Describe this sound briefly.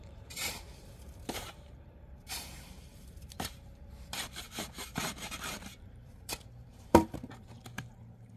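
Steel shovel blade scraping and digging into a heap of sand, in irregular gritty scrapes and crunches.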